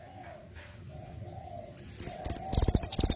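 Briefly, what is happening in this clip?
Caged mantenan gunung, a black-headed, orange-red songbird, singing in repeated bursts of rapid, high-pitched twittering.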